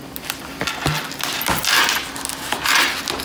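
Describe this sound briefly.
A hardcover picture book being opened and its pages turned by hand on a wooden table: a few soft taps and brief papery swishes.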